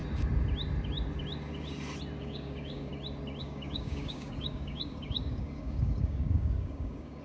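A bird calling a quick run of short rising chirps, about three a second, for several seconds, over a steady low rumble.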